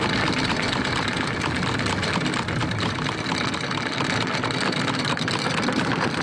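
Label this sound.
anchor chain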